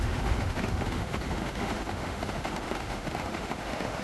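Steady rain falling, a dense hiss of many small drop ticks, with a low rumble that fades within the first second.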